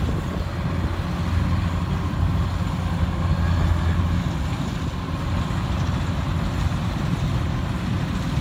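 Kubota DC-70 combine harvester's diesel engine and threshing machinery running steadily under load as it cuts rice, a steady low drone.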